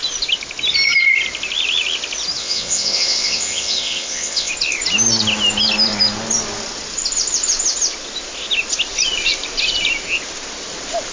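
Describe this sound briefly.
Bird chorus: many small songbirds chirping, whistling and trilling in overlapping phrases.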